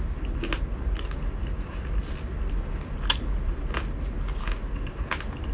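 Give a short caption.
Close-miked chewing and biting of crispy fried pork belly, with irregular crunching crackles.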